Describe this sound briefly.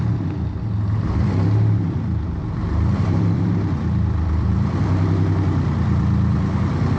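Detroit Diesel 6V92 two-stroke V6 diesel in a fire engine, cold-started after several very cold days.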